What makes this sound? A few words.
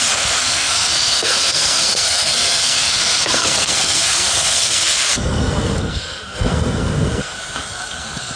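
frying food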